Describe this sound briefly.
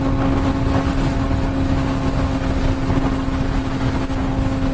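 Suzuki GSX-R sportbike's inline-four engine running at a steady cruising speed, a constant droning note that holds nearly the same pitch throughout, under the low rush of wind noise.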